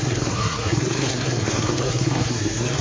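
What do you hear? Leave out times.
A motor vehicle engine running steadily at a low, even pitch, with people's voices in the background.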